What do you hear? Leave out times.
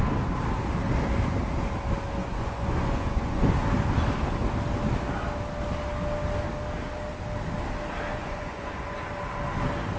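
Twin 70 mm electric ducted fans of a model F-22 jet in flight, a thin steady whine at a distance over wind rumble on the microphone.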